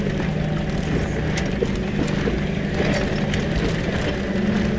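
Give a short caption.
Cabin noise of a 4x4 driving slowly over a rough dirt fire road.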